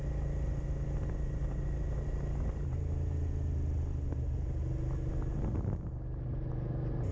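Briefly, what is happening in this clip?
Motorcycle engine under way, with wind rushing over the microphone.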